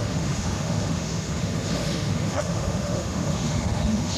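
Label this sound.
ambience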